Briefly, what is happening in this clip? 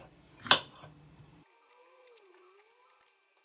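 Kitchen knife slicing through a peeled banana onto a wooden chopping board.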